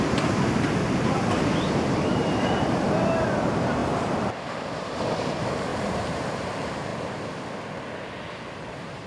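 Ocean surf washing on a beach, a steady rush of waves. The level drops suddenly about four seconds in, and softer surf fades on after it.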